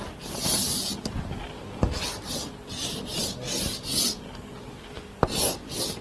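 Chalk scraping across a blackboard as a figure is drawn: one longer stroke about half a second in, then a run of short quick strokes, with two sharp taps of the chalk on the board.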